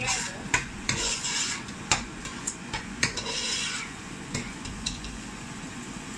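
Metal spoon stirring thick egusi soup in a pot, scraping through the paste and knocking against the pot's sides and bottom. The strokes and sharp clicks come thick for about four seconds, then thin out to a few taps.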